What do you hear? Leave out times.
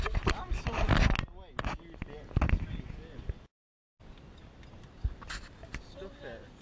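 Knocks, scraping and rustling as several people scramble about in a cramped space, mixed with bursts of voice.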